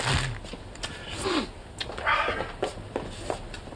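A short laugh, then scattered light rustling and handling noises of tissue wrapping paper being unfolded, with a brief louder rustle about two seconds in.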